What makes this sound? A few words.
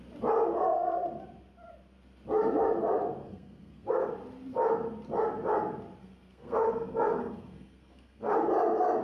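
puppy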